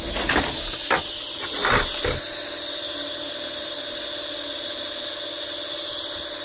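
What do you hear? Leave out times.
Handling noise from an opened multimeter being moved about.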